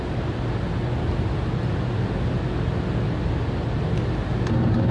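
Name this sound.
hymn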